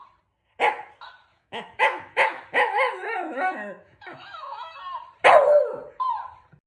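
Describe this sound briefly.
A dog barking repeatedly.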